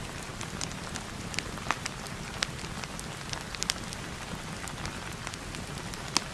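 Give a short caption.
Steady rain ambience with scattered sharp crackles of a wood fire mixed in.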